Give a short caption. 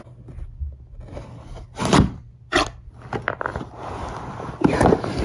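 A dagger blade cutting open a cardboard box along its taped seam: scattered clicks and scrapes of metal on cardboard.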